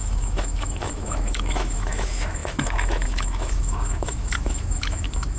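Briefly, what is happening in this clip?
A person eating shellfish papaya salad: chewing and mouth sounds, with many small clicks and taps as shells are picked from a metal tray. A thin steady high whine runs underneath.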